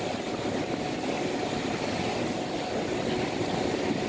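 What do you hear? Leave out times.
Steady drone of a passenger ferry underway.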